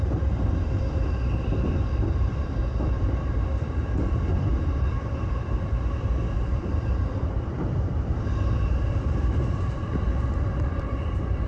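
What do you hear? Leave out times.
E231-series electric commuter train running along the line, heard from behind the cab: a steady low rumble of wheels on rails with a steady whine on top.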